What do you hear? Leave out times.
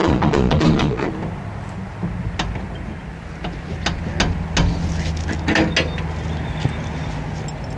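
Metal dog chain rattling and clinking in several short bouts.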